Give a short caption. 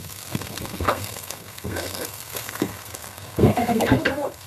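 Omelette sizzling in butter in a hot pan while a metal spatula chops and scrapes it into pieces against the pan bottom.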